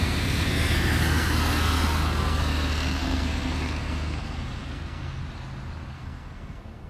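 Heavy diesel trucks driving past on a highway, including an empty Kenworth W900 logging truck with its trailer piggybacked: a deep engine drone and tyre noise, with a falling whine about one and a half seconds in, fading as the trucks move away.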